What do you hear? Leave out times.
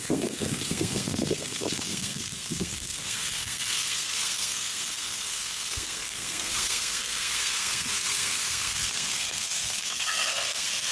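Marinated shark fish pieces shallow-frying in oil.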